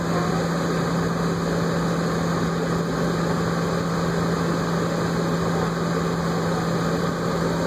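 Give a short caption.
Airliner's jet engines running at idle thrust while taxiing, heard inside the cabin.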